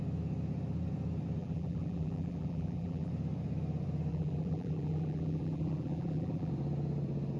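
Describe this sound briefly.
KTM RC8 1190's 1190cc V-twin idling steadily through its aftermarket exhaust.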